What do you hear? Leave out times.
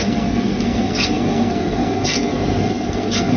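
Hotpoint WD72 washer-dryer running with its drum and pulley turning: a steady motor hum.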